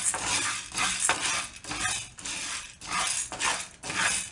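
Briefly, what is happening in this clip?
A wooden spatula stirring small white lentils around a textured nonstick frying pan.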